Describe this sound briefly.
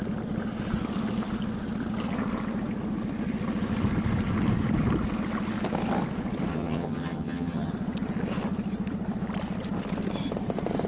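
Small boat outboard motor running steadily.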